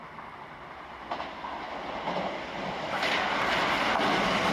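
Keisei 3600 series electric train approaching and running past, growing steadily louder. Its wheels clack over the rail joints, sharply just over a second in and twice more after three seconds.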